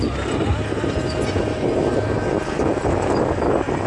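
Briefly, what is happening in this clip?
Mahindra CJ 550 jeep driving over a rough dirt trail: engine running, with the body and fittings rattling and knocking over the bumps.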